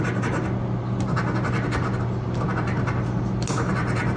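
A coin scraping the scratch-off coating from a paper lottery ticket in quick repeated strokes, with one sharp click about three and a half seconds in.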